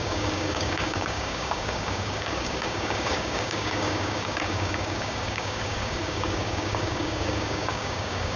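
Dry grass tinder and kindling of a small campfire crackling as it catches, with scattered sharp pops, the loudest about half a second in.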